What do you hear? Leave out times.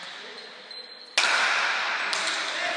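Rallies of paleta cuir (Basque pelota with a leather ball and wooden bats): sharp cracks of the ball off the paletas and the court walls, each ringing out in the big hall's echo.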